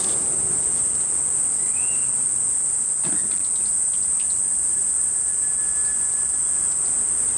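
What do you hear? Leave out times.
Insects chirping in one steady, high-pitched, unbroken trill.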